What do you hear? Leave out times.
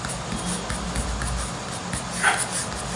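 Coloured pencil scratching faintly on paper in short strokes.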